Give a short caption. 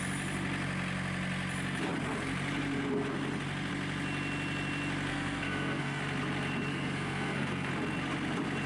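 2005 John Deere 110 tractor loader backhoe's 43 hp diesel engine running steadily while the machine is driven on gravel.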